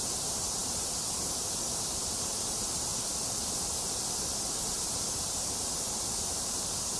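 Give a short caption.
Steady white noise: an even, unchanging hiss with no drops or other events.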